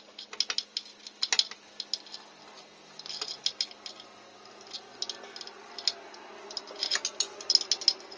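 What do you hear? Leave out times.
Ratchet clicking in short irregular bursts, with light metallic clinks of hand tools, while the oil pan bolts are tightened.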